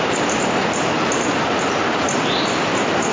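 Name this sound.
birds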